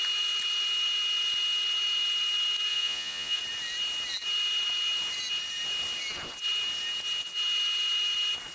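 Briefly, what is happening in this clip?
Wood lathe running with a steady high-pitched electric whine.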